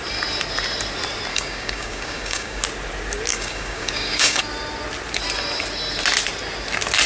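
Box cutter blade slitting a clear plastic bag: faint plastic rustling broken by a few sharp clicks, the loudest about four seconds in and another near the end.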